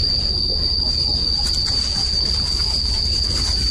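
An insect in the forest droning steadily on one high, unbroken tone, over a low rumble.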